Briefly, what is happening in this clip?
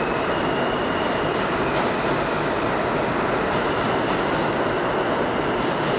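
New York City subway train pulling out of the station and running past along the platform: a loud rumble with high, steady wheel squeal that comes and goes.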